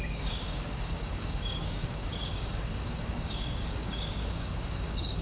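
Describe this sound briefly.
Crickets or similar insects keeping up a steady high chirring.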